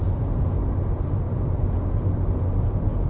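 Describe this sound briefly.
Steady drone inside the cabin of a Renault Logan cruising on the highway: its 1.6 eight-valve K7M petrol engine held at about 2500 rpm in fifth gear with the throttle steady, together with road noise.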